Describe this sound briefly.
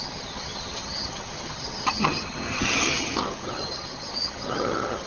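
Insects droning steadily at one high pitch.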